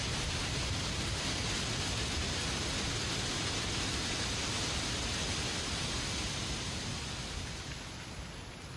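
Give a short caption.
Strong wind gusting through trees, with dry autumn leaves rustling and blowing in a steady hiss.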